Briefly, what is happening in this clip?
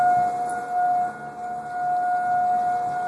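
A siren holds one steady tone throughout.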